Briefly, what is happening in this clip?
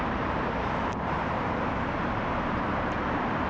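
Steady roar of road traffic.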